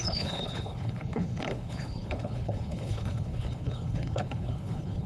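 Camera being handled during a lens change: a few scattered sharp clicks and knocks over a steady low wind rumble. A bird gives a short descending whistled call near the start.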